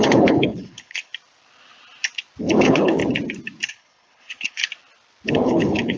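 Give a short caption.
Typing on a computer keyboard: quick runs of keystroke clicks as a line of text is typed.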